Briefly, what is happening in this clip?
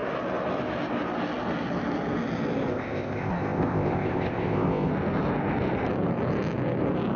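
Jet noise from an F-35B Lightning II's single F135 afterburning turbofan engine as the fighter flies its display overhead. It is a steady, loud rushing roar with a crackling edge.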